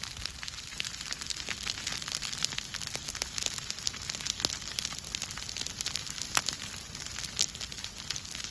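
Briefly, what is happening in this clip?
Dry grass and bush burning in a veld fire: dense, irregular crackling and popping, with sharp cracks over a steady low rumble.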